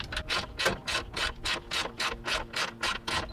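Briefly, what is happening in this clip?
Hand ratchet wrench backing out a seatbelt mounting bolt. First come a few longer rasping strokes.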